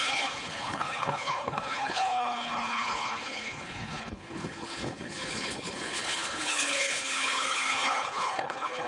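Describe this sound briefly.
Endurance race cars passing one after another, their engines loud, the notes repeatedly climbing and dropping in pitch as they accelerate, shift and go by.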